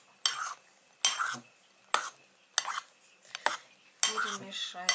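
Metal spoon stirring condensed milk into whipped cream in a glass bowl: each stroke a sharp clink of spoon on glass followed by a short swish through the cream, a little more than once a second.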